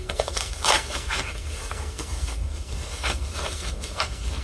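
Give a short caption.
Paper packaging being torn open and rustled by hand.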